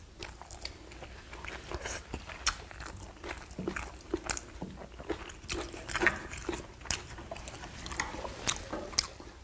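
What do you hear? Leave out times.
Two people eating close to the microphone: irregular chewing, biting and mouth smacks. There are scattered sharp clicks of chopsticks and spoons against the dishes.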